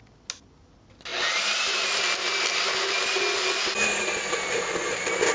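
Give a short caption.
Small portable metal-cutting bandsaw cutting through a chrome-plated steel tube axle.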